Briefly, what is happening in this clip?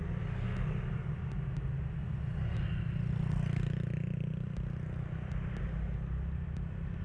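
Motorcycle engine idling close by, a steady low rumble.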